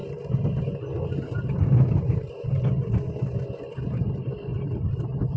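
Hydraulic excavator's diesel engine running under working load, heard from the operator's cab, its low hum swelling and easing as the bucket is moved.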